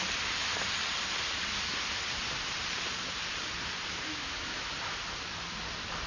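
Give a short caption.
Water splashing and rushing in a fountain, a steady hiss that slowly fades as the fountain falls behind, with faint voices underneath.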